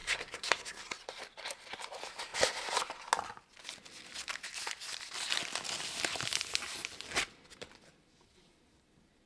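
Old brown wrapping paper crinkling and rustling as it is unwrapped by hand, with many small sharp clicks. It stops suddenly about seven and a half seconds in.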